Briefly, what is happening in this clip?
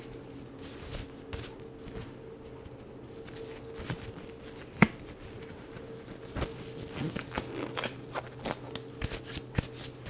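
Blue nitrile exam gloves being handled and pulled on close to the microphone: irregular crinkling, rustling and sharp snaps of the thin glove material.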